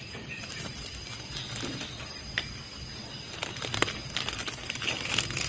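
Thin clear plastic bag crinkling and rustling as it is slipped over a fresh durian graft as a protective cover, mostly faint with a few short louder crinkles about a half and two seconds in.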